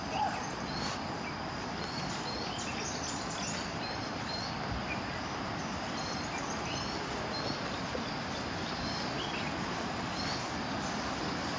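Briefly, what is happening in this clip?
Riverside morning ambience.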